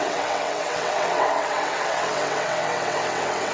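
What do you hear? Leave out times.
A power tool running during demolition and carpentry work.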